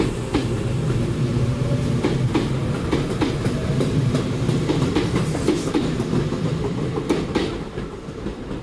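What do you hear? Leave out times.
Tobu 8000 series electric train pulling away: its motor hum rises in pitch as it gathers speed, and its wheels clack over the rail joints.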